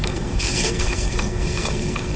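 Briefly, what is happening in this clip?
Trading cards being handled and flipped through, with a few soft clicks as cards are slid across one another. A faint, even ticking and a low steady hum run underneath.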